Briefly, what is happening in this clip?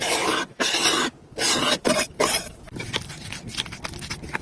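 A knife blade scraping chopped vegetables across a wooden cutting board into a glass bowl, in short strokes with brief gaps.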